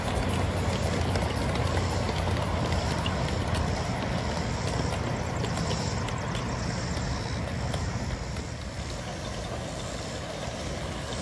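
Miniature ride-on train rolling along its steel track, an electric MOW car hauling a steam locomotive and cars: steady running noise from the wheels with light rhythmic clicking, easing off somewhat after about two-thirds of the way through as the train draws away.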